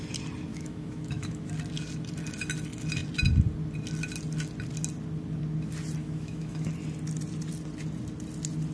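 Hands handling and tearing apart a fried, beer-battered cod fillet on a ceramic plate: faint scattered clicks and small clinks against the plate, with one dull bump about three and a half seconds in, over a steady low hum.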